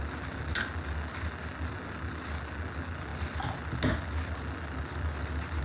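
A few light clicks and taps as ribbon and small craft pieces are handled on a table, the sharpest about three and a half seconds in, over a low steady hum.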